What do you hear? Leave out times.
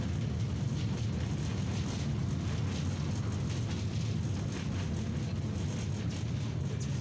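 KTM-5M3 (71-605) tram running along the line, heard from inside the passenger car: a steady low rumble of wheels on rails and traction motors, with frequent small clicks and rattles.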